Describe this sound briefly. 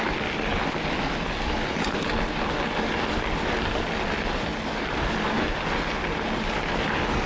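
Mountain bike riding over a dirt trail: a steady rushing noise of knobby tyres rolling on sandy dirt and the bike rattling, with wind buffeting the bike-mounted camera's microphone.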